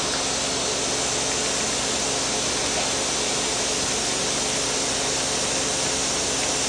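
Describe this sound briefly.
Steady hum of a Hyundai-Kia SKT-21LMS CNC turning/milling center under power.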